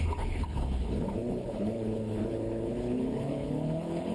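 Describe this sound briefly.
Opel Kadett C race car's engine at high revs, heard from inside the cabin during a hill-climb run.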